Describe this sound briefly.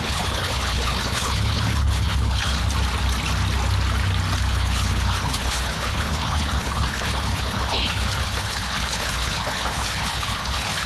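Muddy water streaming steadily through matted leaves, grass and twigs into a partly unclogged culvert, with a few small clicks along the way.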